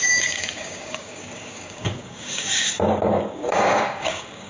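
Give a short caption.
Dry rice grains rattling and hissing as they are poured from a drinking glass into a large glass storage jar, among clinks and knocks of glass on glass.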